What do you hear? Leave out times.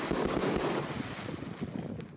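A 200-shot 1.2-inch (30 mm) fireworks cake firing in quick succession: a steady stream of sharp shot bangs and star bursts, several much louder than the rest, over dense crackling.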